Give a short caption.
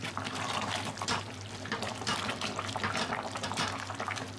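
Chicken curry simmering in a pot, bubbling and spluttering with many small crackles and pops, and a few sharper knocks of a silicone spatula stirring against the pot. A steady low hum runs underneath.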